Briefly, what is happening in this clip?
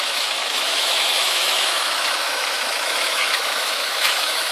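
A car engine idling steadily.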